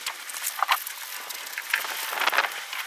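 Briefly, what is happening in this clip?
Irregular small scrapes and clicks of a filler knife working masonry filler into cracks in a concrete fence post.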